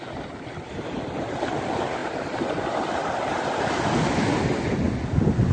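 Sea waves washing onto the shore, the surf swelling gradually and surging loudest near the end, with wind buffeting the microphone.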